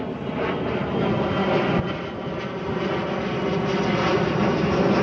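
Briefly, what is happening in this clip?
Large car ferry's engines running with a steady, layered drone as the ship gets under way.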